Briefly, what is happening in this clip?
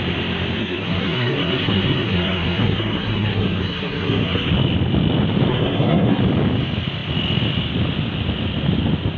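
Wind rushing over the microphone on a moving motorcycle, with the motorcycle's engine running underneath.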